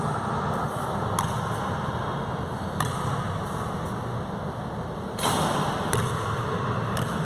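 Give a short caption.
A basketball bouncing on an indoor court floor and striking the rim, heard as scattered sharp thuds over a steady background noise.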